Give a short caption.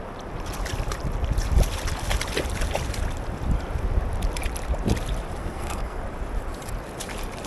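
River water lapping and splashing close to the microphone.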